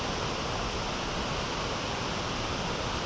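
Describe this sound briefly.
Small Great Lakes waves breaking and washing in, a steady hiss of surf.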